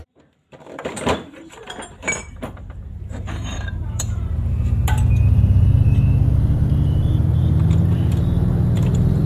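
Hand tools clinking against the metal of a disassembled Yamaha Mio scooter engine's cylinder and head. From about three and a half seconds in, a steady motor drone builds up and slowly rises in pitch, and it becomes the loudest sound.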